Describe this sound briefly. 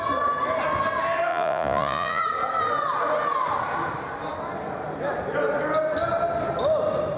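Basketball bouncing on a hardwood gym floor during play, with voices of players and spectators echoing through the large gymnasium.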